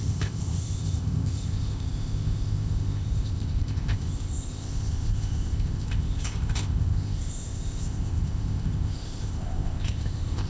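Small electric RC trike's motor whining thin and high, rising and falling in pitch in short spurts as it accelerates and slows, over a heavy low rumble, with a few light clicks.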